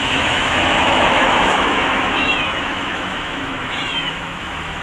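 A small pet animal gives two short, high-pitched cries about a second and a half apart, over steady background noise.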